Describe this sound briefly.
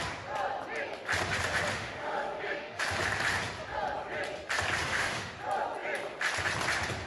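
Hall crowd chanting "Conny! Conny!" in a steady rhythm, with low thuds keeping the beat.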